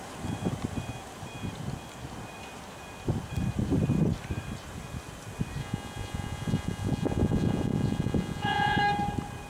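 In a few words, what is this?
train horn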